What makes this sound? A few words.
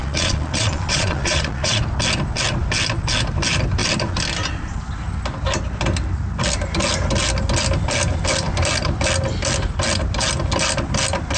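ratchet wrench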